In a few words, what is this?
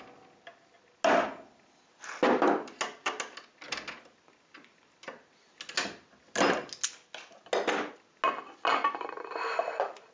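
hammer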